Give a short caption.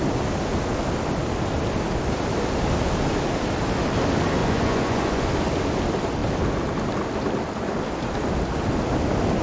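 Storm ambience.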